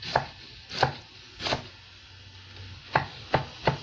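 Kitchen knife chopping on a wooden cutting board: about five separate strokes, unevenly spaced, with a pause of a second and a half in the middle.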